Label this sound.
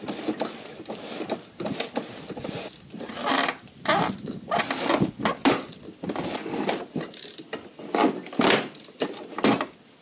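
snowmobile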